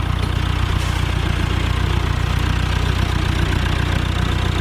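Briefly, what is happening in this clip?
Massey Ferguson 283 tractor's diesel engine running steadily while pulling a cone planter.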